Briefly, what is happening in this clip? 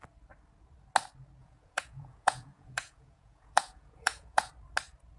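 Mini toggle switch on a Cort G260 electric guitar's pickguard, the switch for a fitted booster, being flicked back and forth: a run of about eight sharp clicks, a few fainter ticks before them.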